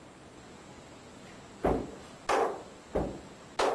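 Four evenly spaced drum hits on a drum kit, about two-thirds of a second apart. The first and third hits are deeper and the second and fourth sharper and brighter, with the second the loudest.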